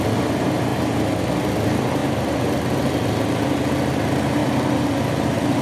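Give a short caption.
Aprilia RS-GP MotoGP engines, V4s, running steadily on rear stands during a warm-up.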